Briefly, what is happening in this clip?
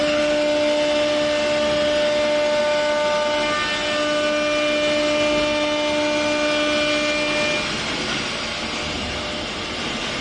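Spindles of a four-head CNC router whining steadily while routing a wood board, over a steady rushing noise.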